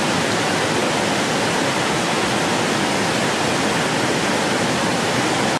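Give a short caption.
Steady, unbroken rush of flowing water from a stream.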